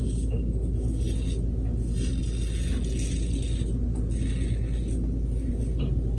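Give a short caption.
Gillette Black Beauty adjustable safety razor scraping through lathered stubble on the cheek: a series of short, faint rasps over a steady low hum.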